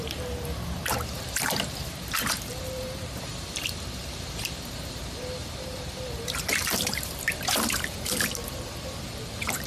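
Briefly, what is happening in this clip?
Serval pawing at shallow water in a plastic tub.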